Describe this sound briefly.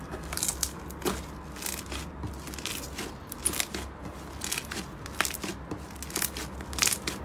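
Hands squeezing and kneading a glossy slime, giving rapid sticky clicks and pops as air pockets burst.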